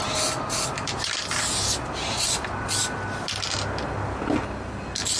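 Aerosol spray paint can spraying in short hissing bursts, one after another, each lasting well under a second, with a couple of sharp clicks of the cans in between.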